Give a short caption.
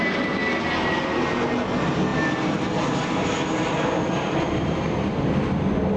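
Steady loud mechanical drone, like an engine running, with a faint high whine that slowly falls in pitch.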